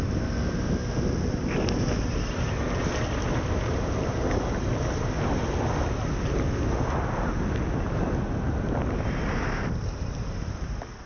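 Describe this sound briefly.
Heavy wind buffeting on the microphone of a camera in motion.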